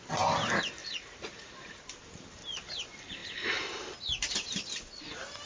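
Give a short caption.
Chickens clucking.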